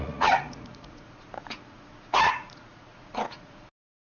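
Shih tzu giving three short, loud barks, spaced a second or so apart, with a couple of faint yips between the first two; the sound cuts off abruptly near the end.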